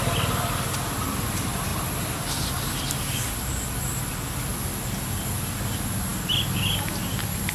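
Outdoor ambience: a steady high insect drone over a low rumble, with two short high chirps about two-thirds of the way through.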